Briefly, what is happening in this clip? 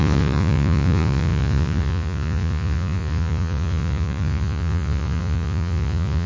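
Diesel engine of heavy earthmoving machinery running steadily under work.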